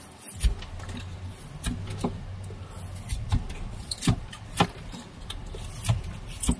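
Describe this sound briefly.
Rough Rider pocket knife blade whittling a pine stick: a string of short, irregular scraping cuts as shavings are sliced off.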